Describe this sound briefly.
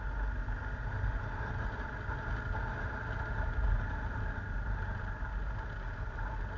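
Motorcycle engine running steadily at low road speed, heard from on board the bike, over a steady low rumble.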